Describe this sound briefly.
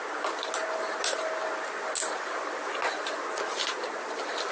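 Scattered light clicks and clinks of small metal parts and tools being handled on a wooden workbench.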